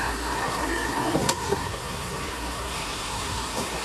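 Robotic palletizer at work: the Doosan collaborative robot arm and its vacuum gripper run with a steady mechanical hum and a thin motor whine while it carries a box. There is a sharp click about one and a half seconds in.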